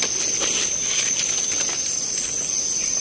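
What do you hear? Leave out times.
Steady high-pitched drone of forest insects.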